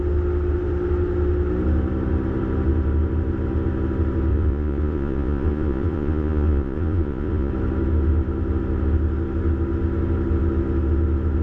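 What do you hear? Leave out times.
Gyroplane engine and propeller droning steadily in flight, heard from on board over a heavy low rumble of wind.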